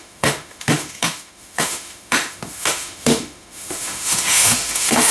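Homemade cardboard oatmeal-container drum beaten with paper-towel-padded mallets: about nine dull, uneven taps at roughly two a second, stopping about three and a half seconds in. Then rustling and a thump.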